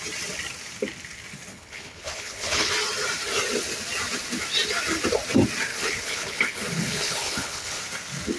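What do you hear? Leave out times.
Thin plastic bag crinkling and rustling as it is stretched over the rim of a plastic bucket, with a few light knocks from the plastic lid being handled.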